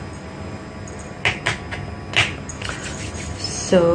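A few sharp clicks from a small eyeshadow pot being handled: two close together about one and a half seconds in, then a louder one just after the middle.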